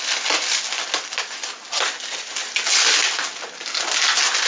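Black plastic mailer film being cut with scissors and torn open, crinkling and rustling in several bursts, with a few sharp snips; loudest about three seconds in.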